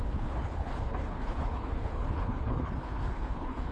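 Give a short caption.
Steady road and wind noise from a moving bicycle: air rushing over the handlebar-mounted microphone and tyres rolling on asphalt, with car traffic in the background.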